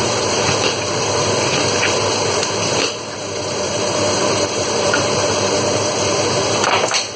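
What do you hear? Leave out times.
Diced onions sizzling steadily in a nonstick frying pan. Scattered sharp knocks and scrapes come from a knife on a plastic chopping board and a spatula stirring in the pan.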